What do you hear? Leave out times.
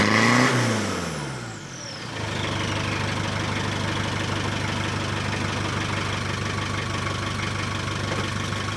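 Nissan TD27 four-cylinder diesel in a Range Rover Classic, running a little rough on black diesel on its first start of the day.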